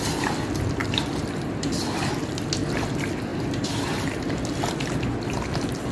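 Wet squelching and smacking as a hand kneads chunks of raw meat through a thick spice marinade in a steel bowl, in quick irregular strokes over a steady low hum.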